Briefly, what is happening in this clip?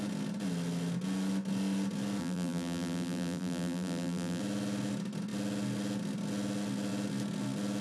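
Chua's chaotic oscillator circuit played through a speaker: a steady, low, buzzing hum with rough, noisy overtones.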